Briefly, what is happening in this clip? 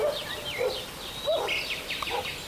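Birds calling outdoors: a long run of short, low, repeated calls, with higher songbird chirps above them.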